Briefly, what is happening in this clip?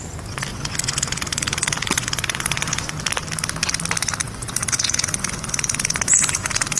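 Australian wood duck foraging with its bill in wet grass and mud: a dense, irregular run of soft clicks and wet crackles.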